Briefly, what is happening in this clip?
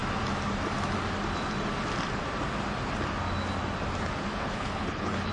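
Steady low droning hum with an even hiss: the ambient noise of a large airport terminal hall.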